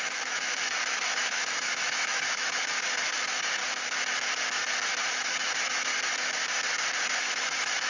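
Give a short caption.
Steady hiss of radio static from a P-SB7 spirit box sweeping through radio stations.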